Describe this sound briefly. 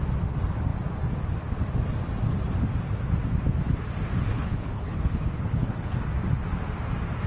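A car driving on city streets: a steady low rumble of road and wind noise, with wind buffeting the microphone and a few brief swells in the hiss.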